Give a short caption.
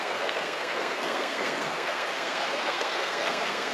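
Shallow creek trickling steadily over rocks, faint and even.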